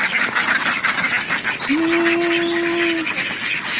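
A flock of laying ducks (itik) quacking in a dense chatter as they hurry out of their pen. A single steady low note, held for about a second, sounds midway through.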